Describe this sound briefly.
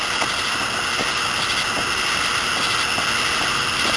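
Steady hiss of a low-quality camcorder recording.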